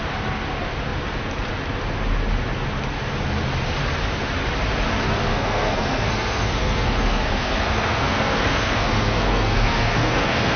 Street Scene - After The Rain - Moderate Traffic & Wet Road
Recorded with a - Zoom 4n pro - (during and) after the rain in the middle of the city.
cars, city, field-recording, rain, road, street, traffic